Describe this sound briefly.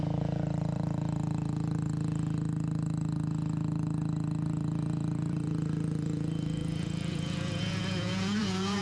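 Mini dirt bike engines running hard as the bikes ride past.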